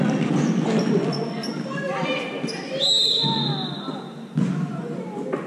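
Basketball dribbling and knocks on a sports-hall floor with short sneaker squeaks and shouting, then a referee's whistle blast of about a second, halfway through, the loudest sound; one sharp bang of the ball follows shortly after.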